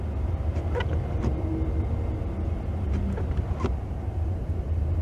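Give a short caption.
Car driving slowly on a snow-covered road, heard from inside the cabin: a steady low rumble of tyres and engine, with scattered light knocks.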